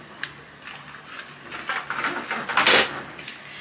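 Soft rustling of cotton quilt fabric being handled on a wool pressing mat, then one sharp knock a little before the three-second mark as the cordless iron is set down.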